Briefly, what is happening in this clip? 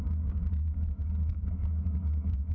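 Wind buffeting the microphone of a bike-mounted camera at racing speed: a loud, steady low rumble, with faint scattered clicks.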